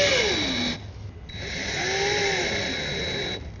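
Cordless drill driving screws into a tonneau cover's canister brackets in two runs, the motor's whine rising and then falling in pitch each time. The first run stops about a second in; the second starts about half a second later and stops near the end.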